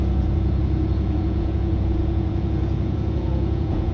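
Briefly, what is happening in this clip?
Diesel railcar's engine running under load as the train pulls out and gathers speed.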